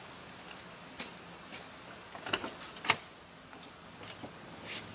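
Footsteps on a concrete driveway, then the sharp click of a GMC pickup's door latch about three seconds in as the driver's door is pulled open, over a faint steady low hum.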